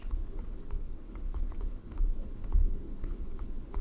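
A scatter of small, irregular clicks and taps from a stylus on a tablet while a word is handwritten, over a low background rumble.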